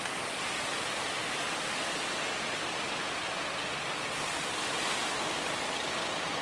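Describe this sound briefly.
Steady wash of breaking surf and wind, with a wooden fishing boat's engine running under it.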